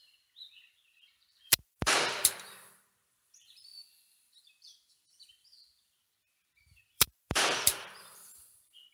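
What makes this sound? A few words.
revolver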